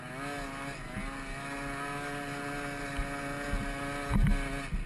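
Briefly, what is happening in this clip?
Small youth dirt bike engine, heard close from the rider's helmet, revving up and down as it rides the track, its pitch rising and falling over and over.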